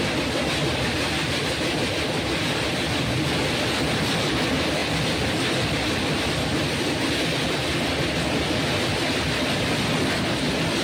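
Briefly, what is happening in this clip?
Train running steadily on the rails, a constant even noise of wheels and carriages.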